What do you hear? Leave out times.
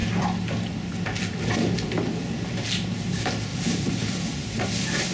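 Soft, scattered clicks and smacks of a toddler eating grapes with her fingers from a small bowl on a plastic high-chair tray, over a steady low hum.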